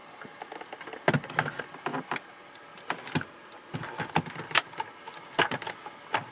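Irregular clicks and light knocks of a Realistic Portavision portable TV's plastic case being handled and turned around.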